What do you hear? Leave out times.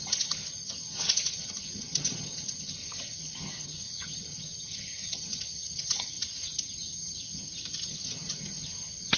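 Wood fire crackling under a wok, with irregular sharp snaps and clicks, over a steady high-pitched insect drone.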